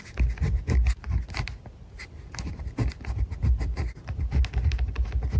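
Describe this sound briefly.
Pen tip scratching across paper while Chinese characters are handwritten: a steady run of quick, short, irregular strokes and ticks with soft low taps of the pen on the page.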